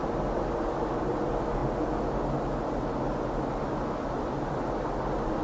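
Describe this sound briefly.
Steady road and engine noise of a car driving at an even pace, a constant low rumble and hiss with a faint hum.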